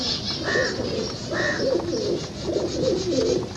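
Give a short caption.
A flock of domestic pigeons cooing almost continuously.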